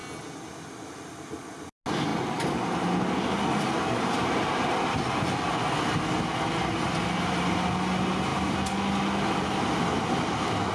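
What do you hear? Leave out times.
Ex-Hannover Düwag TW6000 tram running, heard from inside the car: a steady rumble of wheels and motors.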